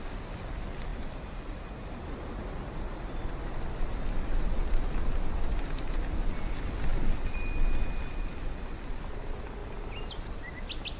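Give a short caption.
Natural outdoor ambience.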